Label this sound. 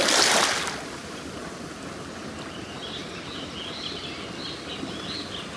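fish splash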